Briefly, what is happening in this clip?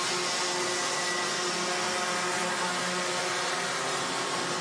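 A pack of two-stroke Rotax Mini Max racing karts running around the circuit: a steady, high buzz of many overlapping engine notes. Each kart has a 125 cc engine of about 15 hp.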